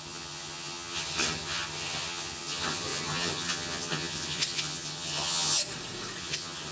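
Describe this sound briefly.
A small blade being honed by hand on a dark sharpening stone.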